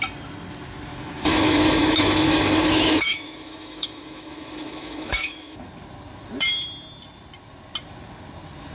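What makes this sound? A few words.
anvil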